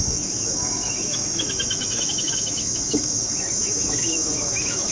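Steady high-pitched drone of insects, with rapid, quick short chirps of sociable weavers starting about a second in.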